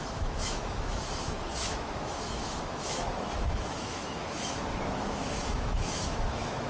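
Copper ground rod being worked up and down by hand in a water-filled hole in the soil: repeated short rubbing and scraping strokes, a couple a second, with a few dull thumps as it is pushed down.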